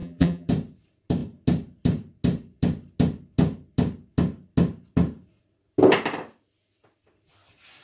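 A mallet tapping a thin wooden strip on a wooden panel: about fifteen quick, even knocks, roughly three a second, then one louder, longer knock about six seconds in.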